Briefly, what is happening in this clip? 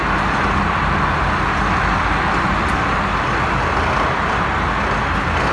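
Two ice resurfacing machines running as they resurface the rink: a steady, even mechanical drone with a few faint ticks.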